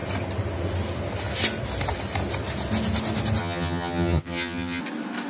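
A hand scrubbing the plastic lid of a lead-acid battery with wet washing powder, a steady rubbing sound. A low background rumble cuts off abruptly about three-quarters of the way through.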